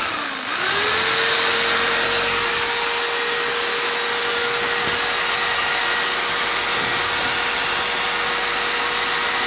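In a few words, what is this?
jigsaw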